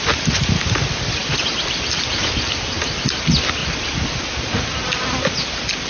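A person chewing and eating grilled meat with their hands: scattered sharp wet mouth clicks and smacks, with soft low thuds of meat being pulled apart.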